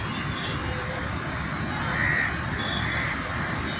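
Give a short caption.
A bird giving a few short, separate calls over steady low background noise.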